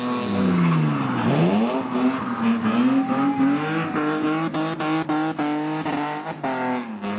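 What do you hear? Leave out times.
BMW E30 and E36 hill-climb race cars sliding through hairpins with tyres squealing. Their engines rev hard, the pitch falling and climbing again many times as the drivers lift off, change gear and get back on the throttle.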